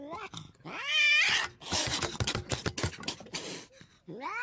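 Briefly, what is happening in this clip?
A cat yowling in long, drawn-out wails.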